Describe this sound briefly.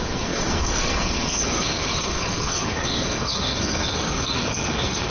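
Forest ambience: many short, high bird chirps and insect calls over a steady low background hum.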